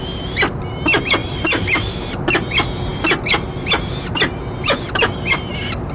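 Peregrine falcon at the nest scrape giving a rapid series of short, sharp chipping calls, about two a second and irregularly spaced, with a thin, drawn-out high note between some of them.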